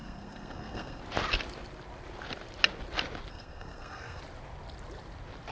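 Steady low wind-and-water noise on the microphone, with a brief louder rustle about one and a half seconds in and a couple of sharp clicks around three seconds, from the fishing rod and reel being handled.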